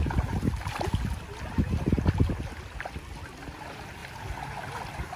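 Shallow seawater lapping and splashing at the water's edge, with irregular small splashes from wading and a net being hauled through the shallows.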